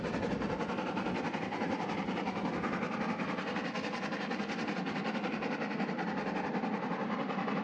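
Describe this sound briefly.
LMS Jubilee three-cylinder 4-6-0 steam locomotive working flat out up a steep bank.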